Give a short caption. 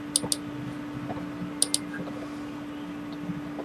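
Computer mouse button clicking.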